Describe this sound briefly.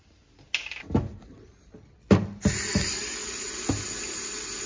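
Plastic clicks and knocks.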